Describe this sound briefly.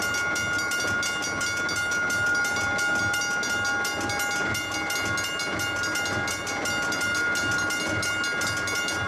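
Level crossing warning bell ringing steadily and unchanging with the barriers down, the signal that a train is approaching.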